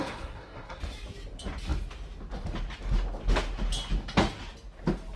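Hand pallet jack pulling a loaded pallet over a truck trailer's floor: the wheels rumble and rattle, with repeated knocks and clunks.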